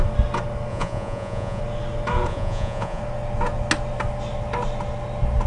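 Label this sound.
computer mouse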